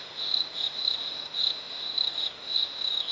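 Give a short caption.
Crickets chirping in a steady, evenly pulsed chorus, used as a night nature ambience.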